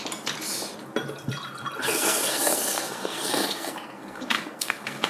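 A person slurping hot soup broth from a bowl: a long noisy slurp about two seconds in, lasting over a second, with a few small clicks around it.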